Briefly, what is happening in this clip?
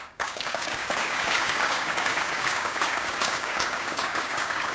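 Audience applauding steadily.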